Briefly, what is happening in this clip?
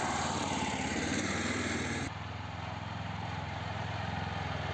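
Homemade articulated four-wheel-drive mini tractor's engine running as it drives over snow, its pitch rising and falling.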